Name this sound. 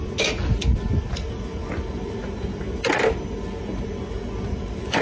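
workbench handling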